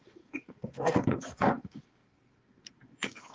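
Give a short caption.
Hands unpacking a box of hockey trading cards: irregular knocks and scrapes of the tin box and its lid, with bursts of crinkling and tearing wrapping, as the black inner box is slid out and opened.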